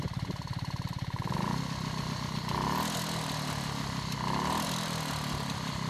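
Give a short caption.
A 1937 Puch 200 motorcycle's two-stroke engine idling.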